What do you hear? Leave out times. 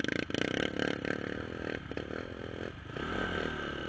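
Honda TRX450 sport quad's single-cylinder four-stroke engine running under load on a muddy trail, rising and falling with the throttle.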